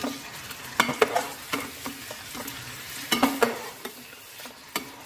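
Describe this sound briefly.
Pieces of mutton frying in hot oil with browned onions, sizzling steadily.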